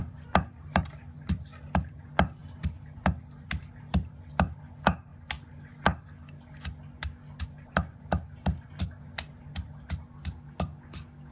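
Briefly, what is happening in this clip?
Wooden pestle pounding lemongrass paste in a heavy stone mortar.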